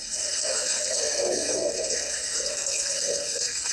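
Soft, steady hiss of falling rain.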